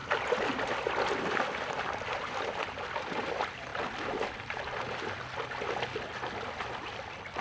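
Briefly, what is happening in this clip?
People wading through knee-deep water, legs sloshing and splashing continuously.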